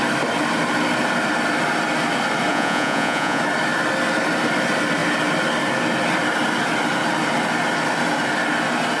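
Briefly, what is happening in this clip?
Pet-grooming dryer running steadily: a constant whir of motor and blowing air with an even hum.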